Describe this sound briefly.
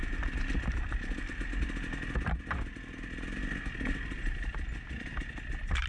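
Dirt bike engine running steadily while ridden, with low wind rumble on the microphone and a few sharp knocks.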